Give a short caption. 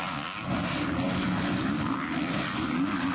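Engines of several motocross bikes running at race pace at once, blending into one continuous drone.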